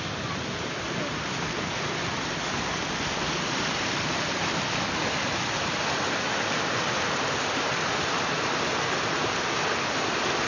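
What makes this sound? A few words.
stream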